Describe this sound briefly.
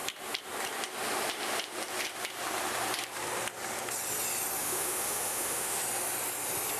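Aerosol spray paint can hissing in long steady passes, with runs of short stop-start bursts in between, as a light fog coat of paint goes on.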